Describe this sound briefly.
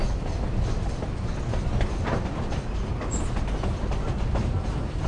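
Narrow-gauge steam train running along the track, heard from a passenger car: a low rumble with rapid, evenly spaced clicking.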